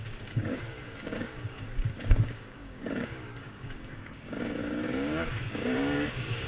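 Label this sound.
dirt bike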